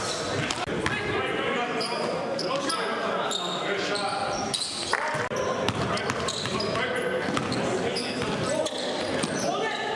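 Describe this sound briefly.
A basketball dribbled on a gym floor, the bounces echoing in a large hall over a steady background of voices.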